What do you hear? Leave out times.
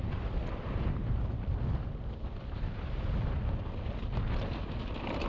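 Wind buffeting a GoPro's microphone as a mountain bike rolls along a dirt trail, with a few brief knocks and rattles from the bike over rough ground.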